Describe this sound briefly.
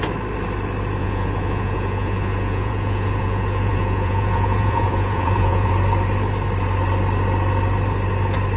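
Diesel engines of a backhoe loader and a tractor idling steadily.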